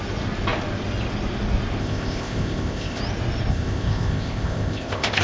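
Outdoor ambience: a steady low hum with a few brief high calls or scrapes, the loudest cluster about five seconds in.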